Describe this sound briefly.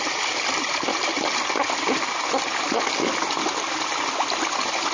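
Koi slurping and sucking floating food pellets at the pond surface.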